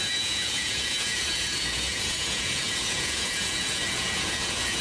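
Double-stack container train moved by an EMD SD40JR battery-electric locomotive rolling along curved track, its steel wheels giving a steady high squeal.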